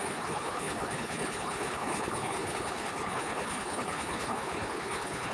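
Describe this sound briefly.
Mobile rice mill running: a diesel engine and its belt-driven rice huller and polisher running steadily, a fast even pulsing with a constant mechanical rattle and a faint high whine on top.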